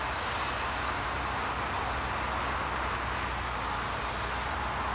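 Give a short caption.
Boeing 747's four jet engines at take-off thrust, a steady heavy roar through the take-off roll, lift-off and climb-out.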